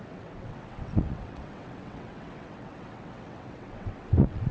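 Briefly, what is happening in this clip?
Wind blowing over the microphone.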